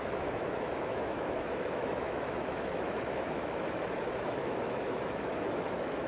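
Steady rushing wind-and-water noise with no distinct events. Faint short high trills recur every second or two.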